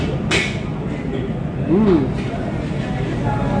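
Restaurant background din of voices and general noise, with a sharp clatter about half a second in and a short rising-then-falling voiced sound near two seconds.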